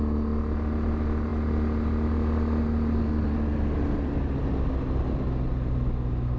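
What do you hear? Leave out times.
BMW R1200GS boxer-twin motorcycle engine under way. Its pitch rises and falls several times as the rider accelerates and eases off, over a steady low rumble.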